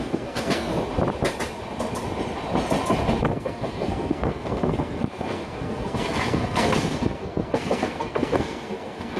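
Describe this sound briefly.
Passenger train running along the track, its wheels clattering over the rails with an irregular stream of clicks and knocks over a steady rumble.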